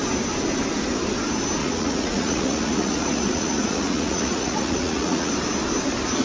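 Steady, even hum and hiss of a room full of running aquarium equipment: air pumps driving air-stone bubblers and sponge filters, with a faint high steady whine.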